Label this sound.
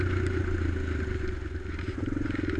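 ATV engine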